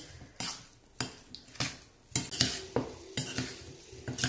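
Steel spoon stirring in a stainless steel bowl, clinking and scraping against the bowl about twice a second as soya chunks are worked through a thick curd-and-spice batter.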